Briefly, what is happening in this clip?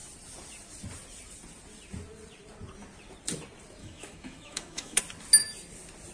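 Scattered, irregular metallic clinks and taps as a socket wrench with a torque-angle gauge is set onto and worked on the cylinder head bolts, with quiet stretches between.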